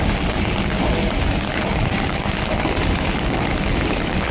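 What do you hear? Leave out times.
Heavy rain falling steadily: an even hiss flecked with the ticks of single drops striking hard surfaces.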